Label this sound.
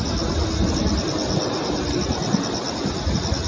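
insects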